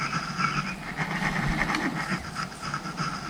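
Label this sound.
night chorus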